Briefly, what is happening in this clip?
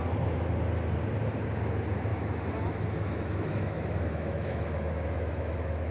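Steady wind rumbling on the microphone outdoors, a continuous low buffeting hiss with no distinct events.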